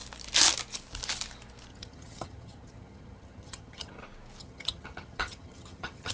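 Foil trading-card pack wrapper crinkling in a couple of loud rustles in the first second and a half, then the soft flicks and slides of baseball cards being thumbed through one by one.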